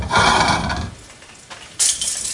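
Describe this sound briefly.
Rustling and clattering of tools and gear being handled at a workbench, in several separate spells.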